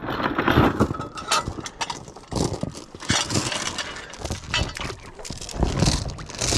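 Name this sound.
outboard motor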